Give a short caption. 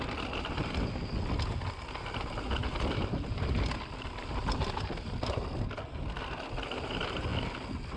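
Mountain bike descending a rough dirt trail at speed: constant tyre rumble and rattle of the bike over the ground, with wind buffeting the camera's microphone.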